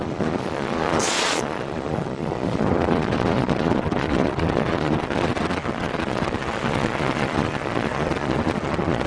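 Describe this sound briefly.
Steady wind rush on the microphone of a BMW R1100RT touring motorcycle under way.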